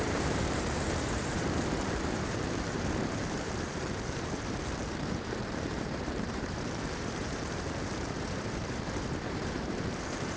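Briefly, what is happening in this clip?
Steady loud rush of wind and airflow over a camera mounted under a flying radio-controlled model plane, with its motor and propeller running underneath.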